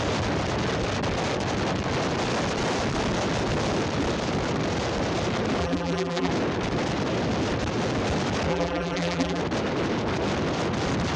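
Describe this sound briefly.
Heavy wind rushing over the microphone of a phone filming from a moving vehicle at road speed, mixed with road and engine noise.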